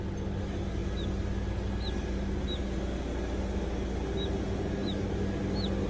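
A steady low mechanical hum, with short high chirps repeating about once a second over it.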